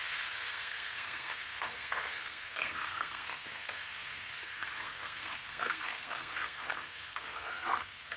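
Spiced masala paste of ginger, onion and tomato sizzling in hot oil while a metal spatula stirs it, with a steady high hiss and sharp, irregular scrapes of the spatula against the pan. This is the masala being fried down until the oil separates.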